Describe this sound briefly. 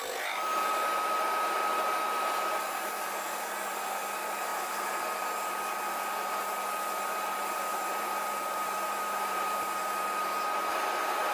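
Stationary belt sander running with a steady high whine, as a thin hardwood board is pressed against the belt and sanded, the rasping coming and going.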